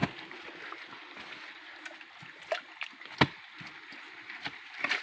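Shallow creek water running over rocks, with a few sudden sharp knocks or splashes, the loudest about three and a half seconds in.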